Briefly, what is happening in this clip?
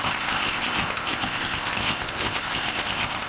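HO-scale model train running on KATO Unitrack, its wheels clicking rapidly over the rail joints.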